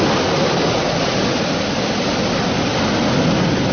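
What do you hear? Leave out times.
Heavy surf from a rough, wind-driven sea breaking against a rocky shore and stone seawall.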